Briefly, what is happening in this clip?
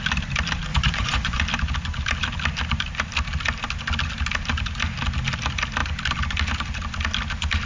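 Fast continuous typing on a Vortex VX8 mechanical keyboard fitted with unlubed Gateron Silent Brown switches, its stabilizers band-aid modded.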